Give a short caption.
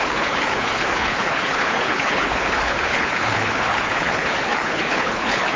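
A large concert-hall audience applauding steadily: a dense, even wash of clapping that neither swells nor dies away.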